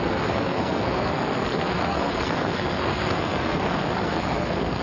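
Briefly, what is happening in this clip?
Lotus 61 Formula Ford race car's Ford Kent four-cylinder engine running hard under racing load, its pitch climbing slowly through the gears.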